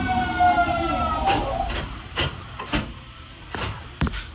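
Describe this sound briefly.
Hanshin electric train's traction motor whine falling in pitch as the train brakes to a stop.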